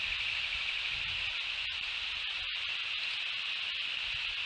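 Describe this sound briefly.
Outdoor ambience: a steady high-pitched hiss with a fluctuating low wind rumble on the microphone.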